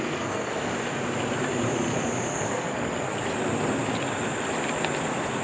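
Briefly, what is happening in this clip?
Steady rushing of a river running high after torrential rain.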